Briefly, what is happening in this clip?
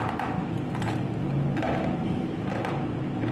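Slate pencil being bitten and chewed.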